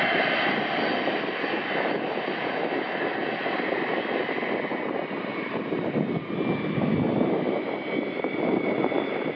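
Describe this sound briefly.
Boeing E-3A AWACS jet's four Pratt & Whitney TF33 turbofan engines running, a steady loud rush with whining tones that shift in pitch.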